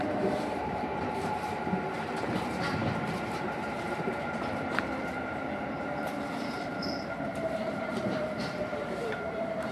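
Kintetsu electric train running through an underground station, heard from the front cab: steady rumble of wheels on rails with a thin, slowly gliding tone and a few sharp clicks.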